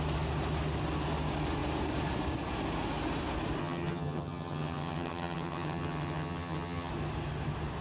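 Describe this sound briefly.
1998 Chevrolet 3500 pickup's 5.7-litre V8 idling steadily.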